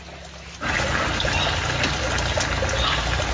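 Water boiling hard in a pot, a steady bubbling and churning that comes in suddenly about half a second in.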